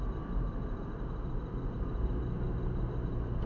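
Steady road and engine rumble of a car driving along, heard from inside the cabin, with one short knock near the end.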